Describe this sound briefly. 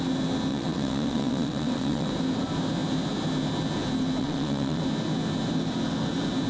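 MultiCam 5000 Series CNC router running, its gantry carrying the spindle across the table while the spindle and dust extraction give a loud, steady whir with a high, even whine.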